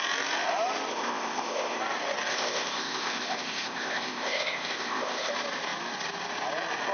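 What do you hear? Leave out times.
Engines of banger racing cars running and revving on the track, under continuous talk and chatter from spectators close by.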